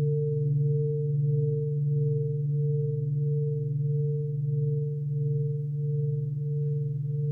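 Large Japanese standing temple bell ringing on after a strike: a deep, low hum with a higher tone above it that pulses a little under twice a second as it slowly fades.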